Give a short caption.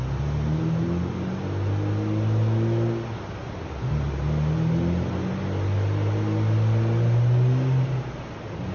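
Nissan Skyline GT-R R32's RB26 twin-turbo straight-six revving.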